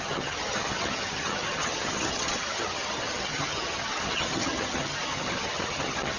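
Steady rain falling, a continuous hiss with a few brief ticks of drops.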